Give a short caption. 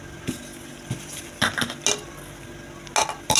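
Metal mesh strainer and plastic bowl and grinder cup handled, knocked together and set down: scattered light clicks, taps and knocks of metal and plastic, in a few short clusters.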